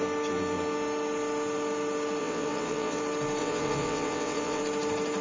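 Cylinder head resurfacing mill running, its rotating cutter head skimming a few hundredths of a millimetre off the face of an aluminium cylinder head. A steady, even hum and whine with several constant tones.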